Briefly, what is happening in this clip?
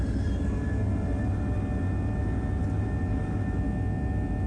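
Boeing 737-800's CFM56-7B turbofan engines heard from inside the cabin, spooling up to takeoff thrust.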